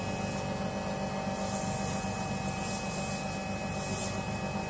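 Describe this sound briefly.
Small wood lathe running with a steady hum while sandpaper rubs on the spinning wooden pen blank; the hiss of the paper comes and goes with each pass.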